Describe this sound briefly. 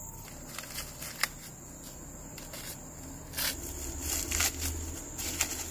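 Insects trilling steadily on one high pitch, with dry corn stalks and leaves rustling and crackling in short, irregular bursts as someone pushes through and handles them.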